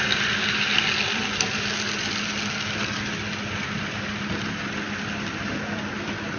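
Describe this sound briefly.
Model trains running on a large layout.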